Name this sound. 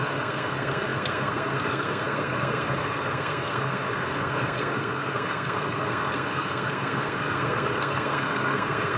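rain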